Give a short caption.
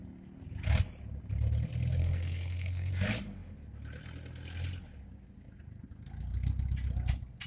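Old Willys jeep engine running with a low rumble, swelling louder several times as it is revved.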